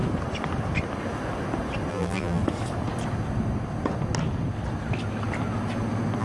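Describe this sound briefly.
Tennis balls struck by rackets in a doubles rally: scattered sharp pops over a steady outdoor background, with indistinct voices mixed in.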